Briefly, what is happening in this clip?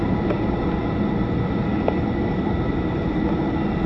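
Steady rumble of jet aircraft and ground equipment on an airport ramp.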